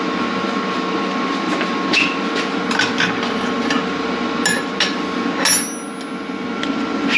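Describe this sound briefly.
Steady mechanical hum of shop equipment.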